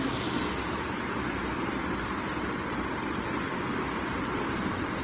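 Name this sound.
background noise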